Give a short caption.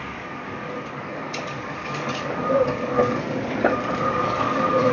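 Tatra T3 trams running on street track, with a steady whine through the first two-thirds.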